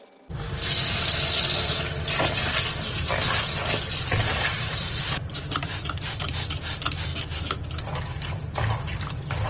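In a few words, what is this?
running water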